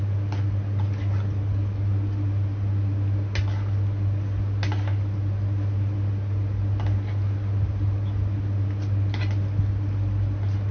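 Hands tossing dressed black fungus (wood ear mushroom) in a plastic bowl: soft wet squishes and a few short sharp clicks, every second or two, over a steady low hum.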